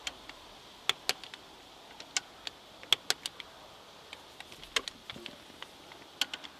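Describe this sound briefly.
Irregular small metal clicks and clinks of hand tools and parts being handled on a tractor's exposed clutch and pressure-plate assembly.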